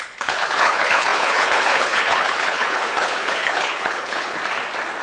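Audience applauding: a few single claps, then full, steady applause about half a second in.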